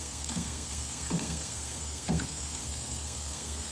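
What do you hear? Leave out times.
Garden hose spraying with a steady hiss.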